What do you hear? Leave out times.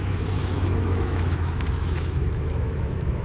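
Steady low rumble of outdoor background noise.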